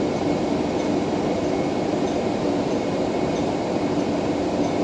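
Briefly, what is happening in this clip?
Inside a 2014 NovaBus LFS hybrid-electric city bus under way: its Cummins ISL9 diesel and Allison EP40 hybrid drive give a steady hum and cabin rattle with a faint high whine.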